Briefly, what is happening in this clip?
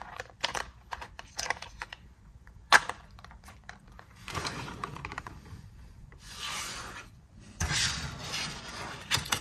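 Hands handling a plastic toy car wash playset and a small toy car: irregular clicks, taps and light rattles of hard plastic.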